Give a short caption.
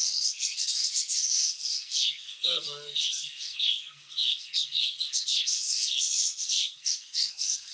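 A colony of zebra finches chirping nonstop, many short high calls overlapping.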